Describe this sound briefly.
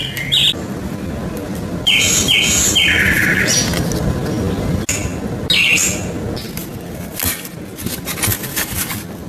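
Die-cut pieces being pressed out of a 3D puzzle sheet by hand: scattered sharp snaps and clicks, with several short stretches of high squeaky rubbing as the pieces are pushed through the board.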